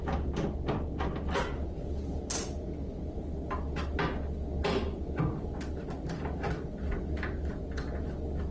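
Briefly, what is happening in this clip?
Screwdriver working the screws out of an AV receiver's sheet-metal cover: a long run of small clicks and ticks.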